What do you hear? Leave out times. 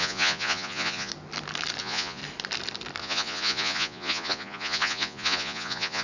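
Clear plastic packaging bag crinkling as hands handle it, a dense, irregular run of crackles.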